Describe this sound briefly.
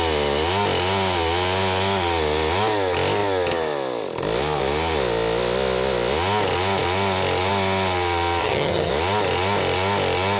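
Two-stroke chainsaw running at full throttle under load, its chain ripping lengthwise through a log in an Alaskan chainsaw mill. The engine note wavers as the saw bogs and recovers in the cut.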